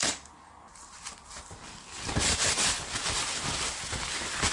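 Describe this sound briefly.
Disposable diaper crinkling and rustling as it is handled.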